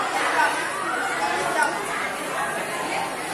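Indistinct chatter of several people talking at once, with overlapping voices throughout.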